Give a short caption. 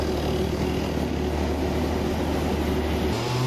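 Stihl chainsaw running at full speed, cutting into a large suar (rain tree) log.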